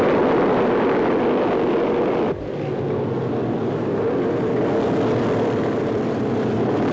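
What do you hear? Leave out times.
A massed field of 500cc-class racing motorcycles roaring away at full throttle, a dense, continuous engine drone.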